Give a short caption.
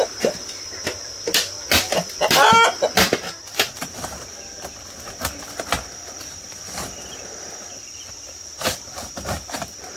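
Chickens clucking.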